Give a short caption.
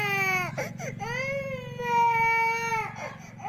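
A toddler girl crying hard: about five long, drawn-out wails, each broken off by a quick gasp for breath, over a steady low hum.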